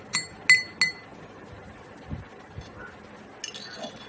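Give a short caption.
Metal spoon clinking against a glass tumbler of tea while stirring: about eight light clinks in small clusters, each leaving a brief glassy ring.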